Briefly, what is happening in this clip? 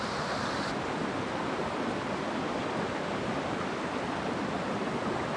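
Waterfall cascading over rocks.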